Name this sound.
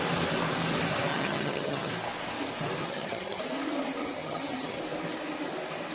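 toilet flush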